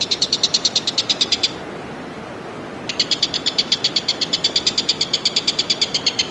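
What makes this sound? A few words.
animal call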